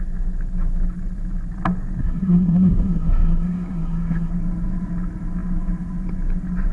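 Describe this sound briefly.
Riding noise from a camera mounted on an e-bike: a steady low hum and rough rumble of the moving bike and air over the microphone.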